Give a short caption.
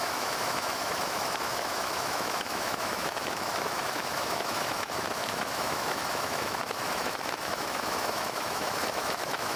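Steady, even rush of airflow and engine noise in the open cockpit of a PT-13 Stearman biplane in flight, the wind pouring over the microphone.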